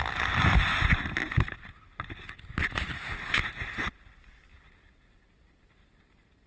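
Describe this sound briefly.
Wet rustling and slapping from a tiger trout being handled and flapping in a mesh landing net on grass, with sharp knocks.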